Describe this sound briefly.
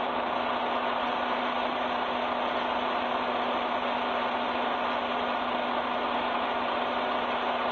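Loud, steady machine drone with a few constant hum tones, unchanging throughout.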